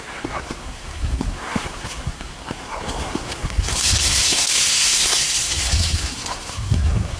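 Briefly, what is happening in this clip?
A Morgan horse walking on dirt, its hoofbeats dull and irregular.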